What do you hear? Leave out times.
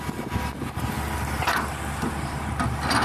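Hitachi crawler excavator's diesel engine running steadily under load as the machine digs and lifts a bucket of earth.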